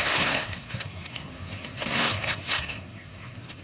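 Plastic instant-noodle packet rustling and crinkling in short bursts, once at the start and again about two seconds in, as the tastemaker is shaken into the pot.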